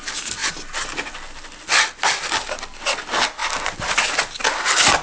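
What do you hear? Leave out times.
Gimbal being pulled and worked loose from the tight cut-foam insert of its hard case by gloved hands: a run of foam scraping and rubbing.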